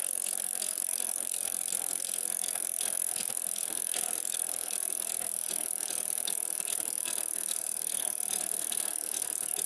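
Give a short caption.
A steady, fast ticking rattle over a bright hiss, starting suddenly and cutting off sharply.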